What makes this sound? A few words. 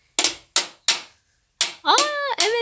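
toy hammer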